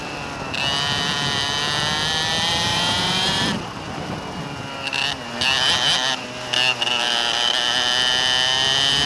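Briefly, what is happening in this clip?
Motor vehicle engine running close by, its pitch climbing and falling again and again as it revs up and down, with the bright upper whine cutting out abruptly several times, as when the throttle is shut.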